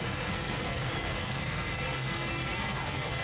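Steady mechanical roar with a constant low hum underneath, like street traffic mixed with a running fan or motor; faint voices in the background.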